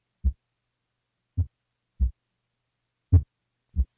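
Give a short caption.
Cardiac auscultation recording at the heart's apex.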